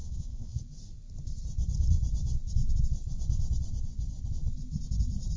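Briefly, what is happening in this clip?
Coloured pencil scratching on paper in quick, continuous back-and-forth shading strokes, picked up close to the microphone.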